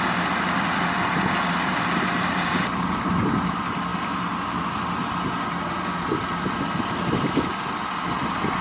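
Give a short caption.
Kubota rice combine harvester running steadily under load while it cuts rice: a continuous diesel engine drone with the rushing noise of its threshing machinery.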